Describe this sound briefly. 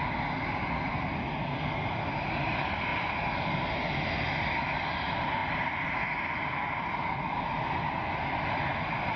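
Eurofighter Typhoon's twin EJ200 turbofan engines idling with a steady jet whine and rushing noise.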